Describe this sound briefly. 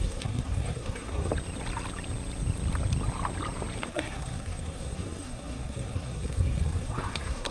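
Kayak paddle strokes: water splashing and dripping off the paddle blade in uneven bursts, over a steady low rumble.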